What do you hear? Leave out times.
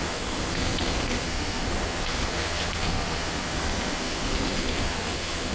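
Computer keyboard keys and mouse buttons clicking at an irregular pace, over a steady low background hum.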